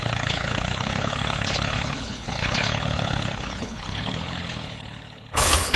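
Mini tractor's small motor running steadily, with a sudden loud burst of noise near the end.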